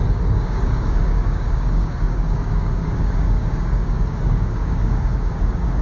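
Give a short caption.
2019 BMW X1 accelerating hard from a standstill to about 190 km/h, heard from inside the cabin.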